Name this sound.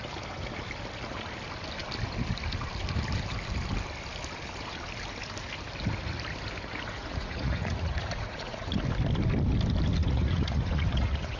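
water feature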